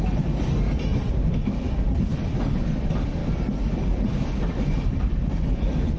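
Passenger train coaches rolling past at close range: a steady rumble with wheels clattering over the rail joints.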